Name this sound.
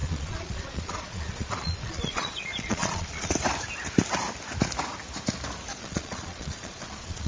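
horse hooves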